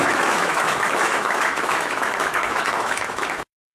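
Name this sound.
applause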